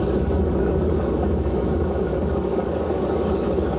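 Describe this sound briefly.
Steady drone of a purse seiner's diesel engines running, a stack of low steady tones with no change in level.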